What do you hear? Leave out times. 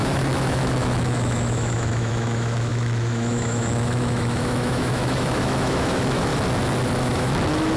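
Webra Speed 55 two-stroke glow engine of a model aerobatic biplane running at high power, with its propeller and wind rush, heard close up from onboard.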